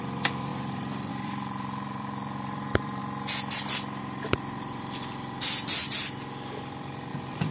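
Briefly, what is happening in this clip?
Stanley Fatmax 6 L silent air compressor running with a steady hum while short bursts of compressed-air hiss come from the tire inflator at the skid-steer tire valve.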